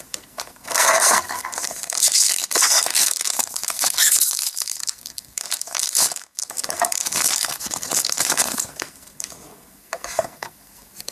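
Shiny foil wrapper of a trading-card booster pack being torn open and crinkled by hand, crackling on and off, then dying down near the end.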